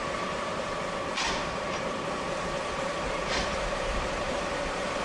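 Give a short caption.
Sagano Scenic Railway torokko sightseeing train running.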